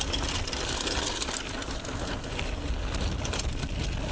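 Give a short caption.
Wind rushing over a chest-mounted action camera's microphone as a Yeti SB75 mountain bike descends a dry dirt trail at speed, tyres rolling over dirt and stones with scattered clicks and rattles from the bike.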